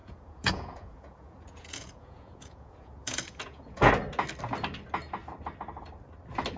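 A cant hook levering a 12-inch-thick white pine cant over on a portable sawmill's steel bed: a few knocks as the hook bites and the timber shifts, then the loudest thump about three and a half seconds in as the cant rolls up onto its edge, followed by a quick run of lighter clacks.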